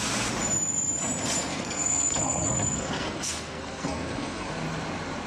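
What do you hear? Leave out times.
Automated side-loader garbage truck collecting curbside carts: the diesel engine and hydraulic arm run steadily, broken by repeated sharp thumps and clatter as carts are lifted and dumped, and by hisses of the air brakes as the truck stops and starts.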